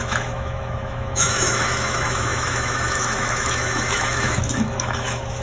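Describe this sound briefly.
Sponge scrubbing a bathroom sink basin with rubber-gloved hands, a wet swishing in uneven bursts over a steady low hum.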